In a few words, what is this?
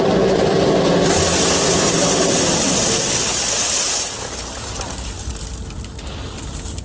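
pouring grain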